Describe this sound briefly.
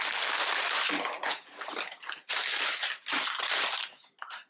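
A plastic Oreo cookie package crinkling as it is picked up and handled.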